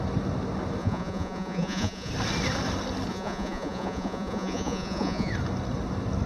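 Wind on the microphone and river water lapping, over a steady low hum. Two short calls that slide up and down in pitch, about one and a half seconds in and about four and a half seconds in.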